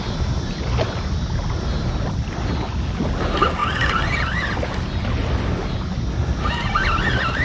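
Wind rumbling steadily on the microphone, with three short bursts of high, wavering chirps, each about a second long, spaced a few seconds apart.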